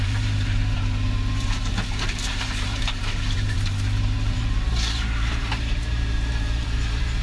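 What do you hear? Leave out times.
Kawasaki Mule Pro FXR side-by-side's three-cylinder engine running steadily under way, heard from inside the cab. Its pitch steps up or down a few times as the speed changes. Short rattles and knocks come now and then.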